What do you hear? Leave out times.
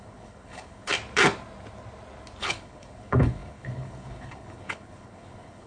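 Silver duct tape being pulled off the roll and torn, heard as a series of short loud rips and knocks.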